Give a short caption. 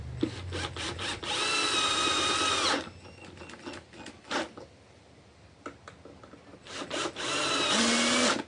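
Cordless drill-driver driving screws into pine boards: four separate runs of the motor whine, some led in by a few short trigger pulses, with clicks and knocks of handling between them.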